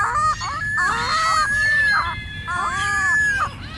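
Ring-billed gulls calling: a quick run of overlapping high, arching cries, several a second, with a short lull near the end. The calling comes from a pair that is courting.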